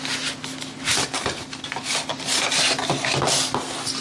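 Cardboard scraping and rustling as a small product box is slid out of its tight cardboard sleeve, in a run of short scrapes from about a second in.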